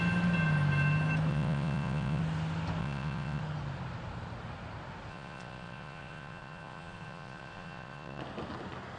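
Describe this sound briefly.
Double-stack intermodal freight cars rolling past on steel rails.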